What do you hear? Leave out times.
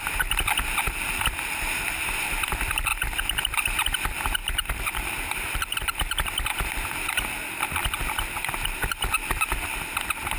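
ATV engine running as the quad is ridden over a rough dirt road, with constant rattling and knocks from the bumps.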